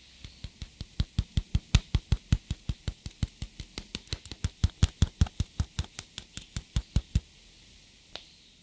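A fine-mesh sieve tapped rapidly, about four or five light taps a second for some seven seconds, sifting a dusting of powder onto the cake's top. One more single tap follows about a second later.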